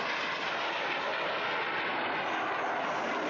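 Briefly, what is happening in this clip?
Loud, steady jet noise from a General Dynamics F-16 Fighting Falcon flying a low, fast pass and climbing away.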